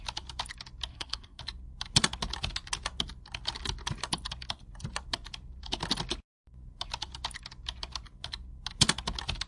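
Ballpoint pen writing on paper, sped up, so the strokes run together into a rapid patter of clicks and scratches much like typing. It breaks off briefly about six seconds in.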